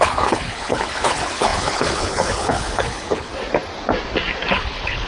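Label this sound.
footsteps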